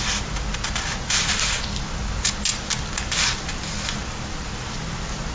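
Short, soft rustles and clicks from something being handled close to the microphone, over a steady low hum; the handling stops about four seconds in.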